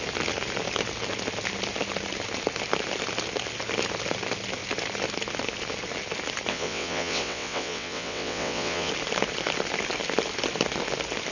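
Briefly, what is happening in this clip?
Steady rain falling on a surface, a dense even hiss of many individual drops ticking.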